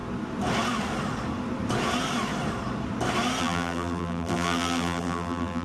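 Countertop food processor pulsed in quick succession, about five short bursts roughly a second and a quarter apart. The motor spins up and winds down each time as the blade chops onion and bell pepper fine.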